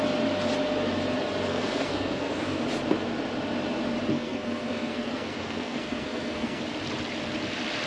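Boréal 55 aluminium sailboat under engine: the steady hum of its inboard diesel with a thin steady high note over it, and water rushing along the hull.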